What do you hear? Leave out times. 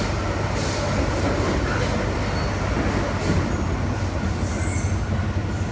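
Inside a moving MTR M-Train (Metro-Cammell electric multiple unit) carriage: a steady low hum and rumble of the running train, with faint steady whines.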